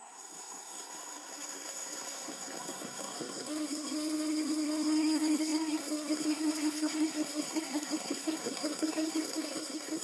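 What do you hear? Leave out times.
MN-80 bench lathe running with a steady motor-and-gear whine while a boring bar bores out a hole in a brass blank.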